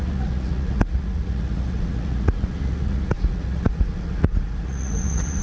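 A Mercedes-Benz city bus engine running with a steady low rumble, heard inside the cabin. Several sharp clicks or knocks sound through it. Near the end a steady high-pitched tone sounds for about a second.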